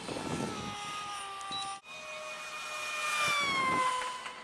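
Electric RC pylon racer's brushless outrunner motor and 4.5×4.5 propeller whining in flight. After a sudden cut about two seconds in, the whine swells and drops in pitch as the plane makes a high-speed pass, then fades: the Doppler shift of a fast flyby.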